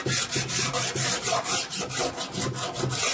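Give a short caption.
Flat steel file rasping in quick, even back-and-forth strokes along the side of a chainsaw bar's steel rail, taking off the burrs that rail filing has pushed over the edge. The file's rasp marks how far the burr stands over on that side of the bar.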